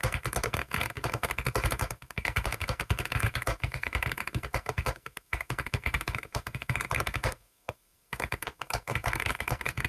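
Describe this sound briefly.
Typing on an AULA F75 mechanical keyboard with factory-lubed linear switches and five layers of internal padding: fast runs of keystrokes, broken by a few short pauses.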